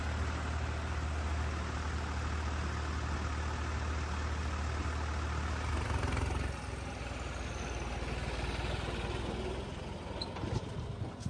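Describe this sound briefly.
New Holland 3630 tractor's diesel engine running steadily while driving.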